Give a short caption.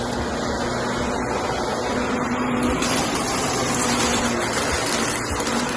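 Shark Navigator upright vacuum cleaner running steadily as it is pushed over a rug, with a hum that comes and goes and small crackles and clicks as it sucks up crunchy debris.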